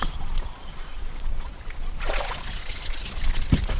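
Water lapping and sloshing against a bass boat's hull, with wind rumbling on the microphone. About halfway through a splashy hiss with irregular ticks sets in, and two sharp thumps come near the end.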